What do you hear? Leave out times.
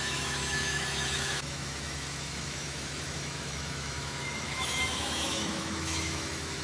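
Belt conveyor of a TV assembly line running, carrying a pallet board along its belts with a steady mechanical whir and rub.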